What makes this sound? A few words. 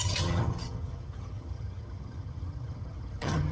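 fork spring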